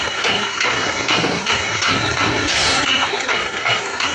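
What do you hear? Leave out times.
Forklift engine idling.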